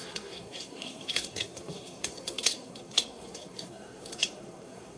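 Plastic Transformers action figure (Twin Twist) being handled and transformed: a scatter of small clicks and snaps as its hard plastic parts and joints are twisted and pressed into place, over a faint steady room hum.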